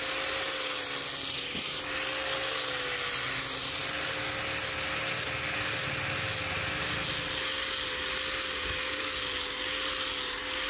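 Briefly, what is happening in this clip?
A hand file rasping along a rosewood axe handle in repeated strokes.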